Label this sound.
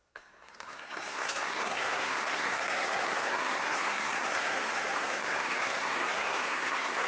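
applause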